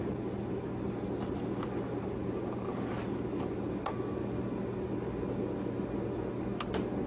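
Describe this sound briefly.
Steady low room hum and hiss.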